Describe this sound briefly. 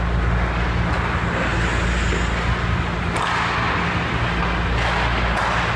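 Ice hockey play.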